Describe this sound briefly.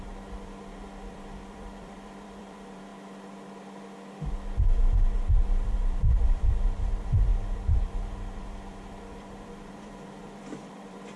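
Steady electrical hum from a hobby charger rig discharging a battery at about 75 watts.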